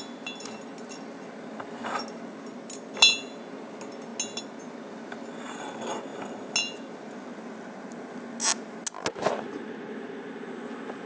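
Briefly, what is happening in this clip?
Steel pieces clinking and ringing against the metal welding table as the chrome moly tube sample is turned over and set in place.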